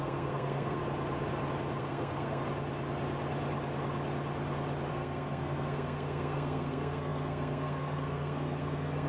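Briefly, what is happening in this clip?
Historic Ganz-built Árpád diesel railcar heard from its driving cab while running at speed: a steady engine drone over wheel-on-rail noise.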